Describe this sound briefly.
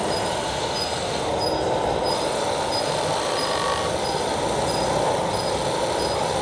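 Radio-controlled scale construction machines working: a steady mix of small electric motors and whining gear and hydraulic pumps.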